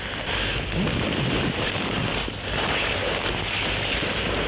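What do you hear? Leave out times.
Close, irregular rustling of nylon sleeping-bag and hammock fabric, with zipping, as a person shifts about and settles into a sleeping bag.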